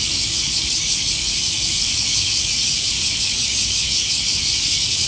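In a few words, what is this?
cicada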